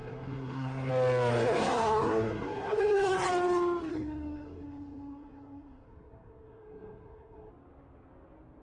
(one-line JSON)
{"title": "Unnamed Road, Derby, UK - British Motorcycle Grand Prix 2004 ... moto grandprix ...", "date": "2004-07-23 13:50:00", "description": "British Motorcycle Grand Prix 2004 qualifying ... part one ... one point stereo mic to minidisk ...", "latitude": "52.83", "longitude": "-1.37", "altitude": "74", "timezone": "Europe/London"}